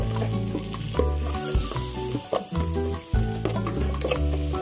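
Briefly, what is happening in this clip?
Butter and a little cooking oil sizzling in an aluminium pot, stirred with a metal spatula that clicks and scrapes against the pot.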